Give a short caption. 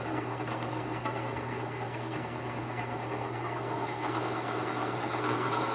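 Drill press running steadily with a low motor hum.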